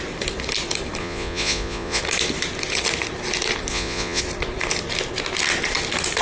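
Gift-wrapping paper crinkling and rustling as it is unfolded and pulled off a small box, in quick irregular crackles, a few of them louder.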